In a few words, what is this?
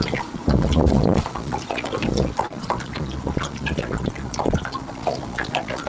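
water on hull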